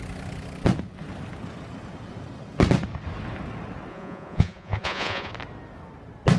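Aerial firework shells bursting overhead: four sharp booms about two seconds apart, with a quick run of crackles after the third.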